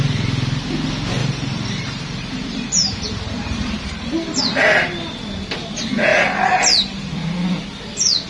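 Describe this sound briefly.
Goats bleating over and over.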